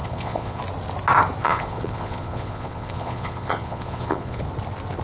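Two sharp knocks of cookware on the gas stove about a second in, then two lighter clicks, over the faint sizzle of an egg and moringa omelette frying in a nonstick pan.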